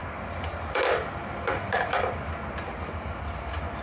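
A sharp knock about a second in, then three lighter clicks close together, as hard parts are handled and knock against the scooter's open deck.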